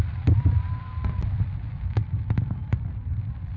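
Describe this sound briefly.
Fireworks display: aerial shells bursting in deep booms amid sharp crackling reports.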